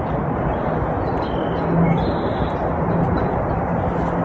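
Steady outdoor background noise with a few short, high bird chirps.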